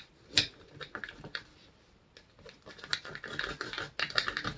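Stir stick scraping and tapping against the sides of a small cup as acrylic paint and pouring medium are stirred together: faint scratchy ticks with one sharper click about half a second in, then a quicker run of scraping ticks over the last couple of seconds.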